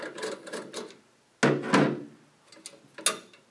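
A screwdriver working a metal retaining clip loose on the lens frame of a canopy light fixture: rapid clicking and scraping for about a second, then two loud thunks close together and a sharp click near the end.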